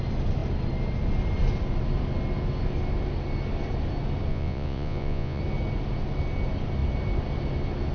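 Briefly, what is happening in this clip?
Interior of a moving bus.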